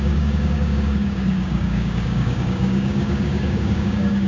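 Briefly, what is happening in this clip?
The turbocharged, methanol-fuelled 2.0 four-cylinder engine of a 1987 Volkswagen Jetta drag car, running steadily at an even speed without revving.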